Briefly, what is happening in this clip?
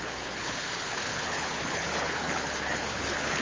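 A vehicle wading through a flooded road.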